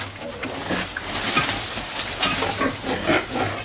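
Pigs feeding on fresh leafy fodder such as Napier grass: leaves rustling and crunching as they root and chew, with short pig calls in the second half.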